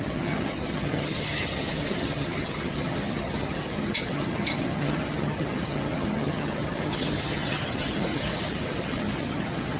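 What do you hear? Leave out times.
Corn fritter batter sizzling as it fries in oil in a wok. The sizzle surges several times and settles back, as fresh batter goes into the hot oil.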